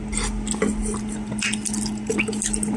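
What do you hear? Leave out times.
A person eating soup from a spoon.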